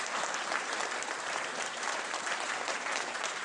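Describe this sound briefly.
Audience applauding, a dense stretch of clapping from many hands.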